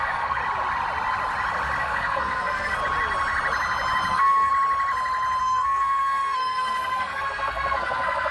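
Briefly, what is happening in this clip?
Several police vehicle sirens sounding at once, their wails overlapping.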